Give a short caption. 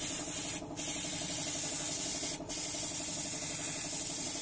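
Airbrush spraying paint in on-and-off hissing bursts, some long and some quick and short, over the steady hum of an air compressor running.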